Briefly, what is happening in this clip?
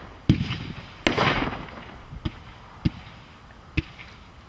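Fireworks International 'Oriental Samurai' firework cake firing.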